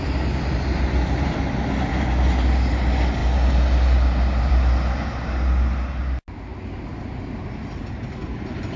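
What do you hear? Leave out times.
Intercity coach diesel engines running with a steady low rumble.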